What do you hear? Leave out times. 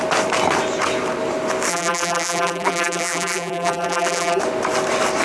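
Wooden rolling pin rolled back and forth over a zip-top plastic bag of freeze-dried raw egg, crushing the dry egg into powder: continuous crackling and crinkling with frequent sharp clicks. A steady hum runs underneath.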